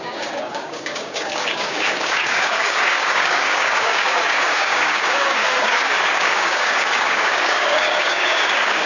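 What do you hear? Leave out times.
Crowd of spectators applauding steadily, with voices among the clapping.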